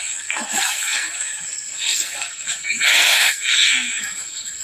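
Water splashing and sloshing as a swimming bull and a man swimming beside it churn the river, with a louder splash about three seconds in and a smaller one just after.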